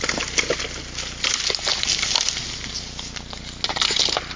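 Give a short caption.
Red deer moving about in a mud wallow.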